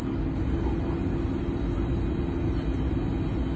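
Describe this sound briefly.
Airliner cabin noise on final approach: a steady rush of engine and airflow noise with a constant low hum, holding level throughout.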